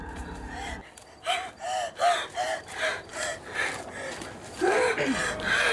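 A woman's rapid, panicked gasping, short voiced gasps about two or three a second, then a longer moan that falls in pitch near the end.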